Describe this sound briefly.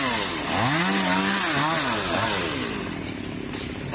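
Chainsaw running in the tree, its engine pitch rising and falling again and again as the throttle is opened and released.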